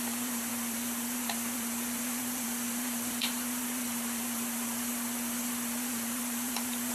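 A steady low hum with three separate small clicks, the middle one the sharpest and loudest.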